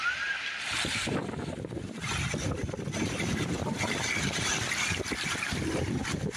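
Rushing water of a river rapid, then from about a second and a half in the louder, churning rush of a whitewater wave close by, with wind buffeting the microphone.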